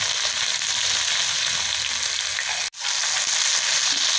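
Chopped onions sizzling in hot oil on a large tawa, stirred with a metal spatula, a steady frying hiss. The sizzle cuts out for an instant about two and a half seconds in.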